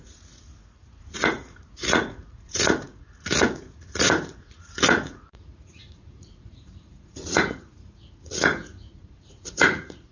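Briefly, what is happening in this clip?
Kitchen knife slicing onion and potato on a wooden cutting board.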